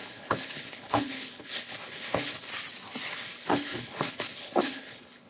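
Gloved hand kneading and squeezing a wet ground-beef mixture in a glass bowl: irregular squelchy slaps about every half second, some with a short low ring from the bowl. It stops shortly before the end.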